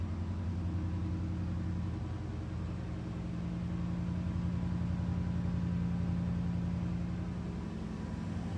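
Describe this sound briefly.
Chevrolet Camaro IROC-Z's Tuned Port Injection V8 idling steadily as it warms up after a cold start. It runs quiet, with no shaking or rocking of the engine.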